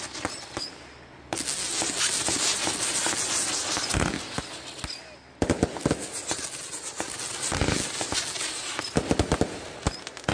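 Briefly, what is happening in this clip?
Fireworks going off in rapid succession: dense crackling and popping from bursting stars and spark fountains, with stretches of steady hiss.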